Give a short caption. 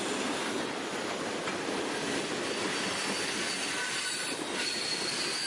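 CSX freight cars, coal hoppers and gondolas, rolling past close by: a steady clatter of steel wheels over the rails, with thin high-pitched wheel squeal coming and going.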